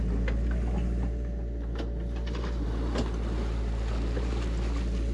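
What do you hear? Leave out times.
Compact excavator's diesel engine running steadily while the bucket digs, with bursts of scraping and a few sharp knocks as it works through wet mud and dam debris.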